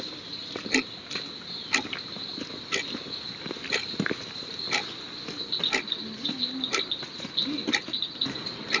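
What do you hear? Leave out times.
Steady, high-pitched drone of insects.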